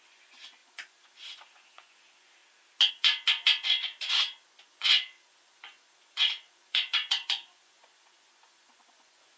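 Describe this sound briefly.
Metal tools and parts being handled by hand: scattered clinks and rattles.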